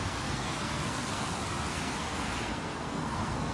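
Steady rushing noise with no distinct events or changes.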